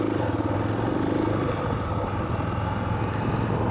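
Honda motorcycle engine, a new engine being run in, running at low, steady revs while riding. It swells slightly during the first second and a half, then holds steady.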